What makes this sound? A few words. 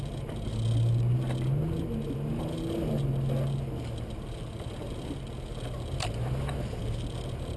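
car engine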